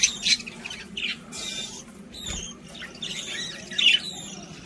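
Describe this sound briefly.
A flock of caged budgerigars chattering with many overlapping chirps and squawks.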